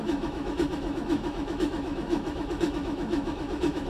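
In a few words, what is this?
car starter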